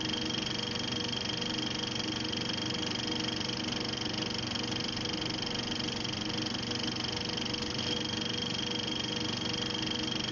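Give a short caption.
A small fan motor running steadily: an even hum and hiss with a thin high whine that holds unchanged.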